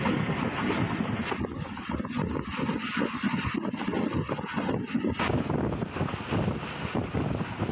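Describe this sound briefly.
A moving passenger train heard from an open coach door: wheels clacking over the rail joints over a steady running rumble.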